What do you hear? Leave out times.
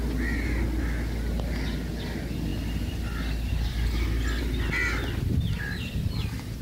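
Crows cawing now and then, over a steady low background rumble.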